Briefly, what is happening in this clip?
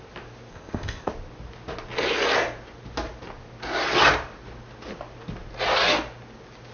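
Glued-down wall-to-wall carpet being torn up from a subfloor by hand, in four ripping pulls; the third is the loudest.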